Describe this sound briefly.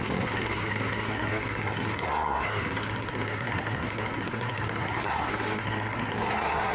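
Craftsman 36cc two-stroke chainsaw engine on a friction-drive bike running steadily at idle, with a constant hum.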